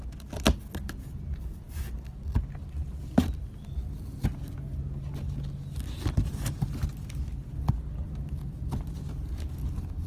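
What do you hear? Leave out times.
Cats clawing and tearing at a cardboard box from inside it.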